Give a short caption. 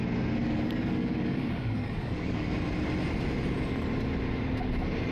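Volvo B9R coach's rear-mounted six-cylinder diesel engine running under way, heard from inside the passenger cabin together with road noise.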